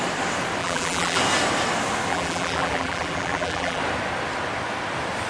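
Steady urban background noise, a constant dense rumble and hiss of city traffic, swelling slightly about a second in.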